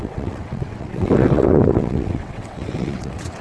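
Wind buffeting the microphone with a low, gusty rumble that swells louder about a second in.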